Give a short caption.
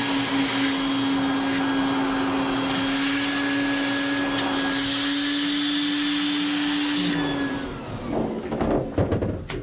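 Shop vacuum running steadily, sucking debris out from around a boat engine's intake manifold, with surges of rushing air as the nozzle moves.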